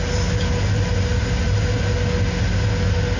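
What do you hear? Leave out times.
A PKP Cargo ET22 six-axle electric freight locomotive running slowly, heard from the cab. There is a steady low rumble with a constant hum, and a few sharp clicks as the wheels cross rail joints and points.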